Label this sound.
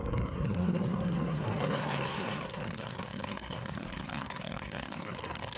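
rocket engine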